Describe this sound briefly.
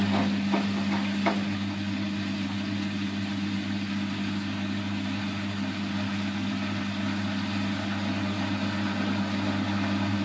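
Bosch WAY32742 front-loading washing machine running an Easy-care cycle: the drum turns with a steady low hum under a whirring rush.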